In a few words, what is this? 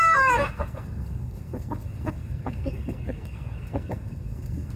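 rooster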